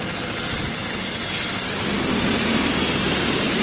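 City bus engine running close by, over steady street traffic noise.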